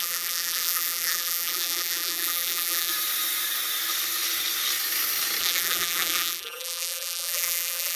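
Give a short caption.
Corded angle grinder spinning up and cutting into an aluminium-and-copper heat sink clamped in a vise, its whine dropping in pitch under load.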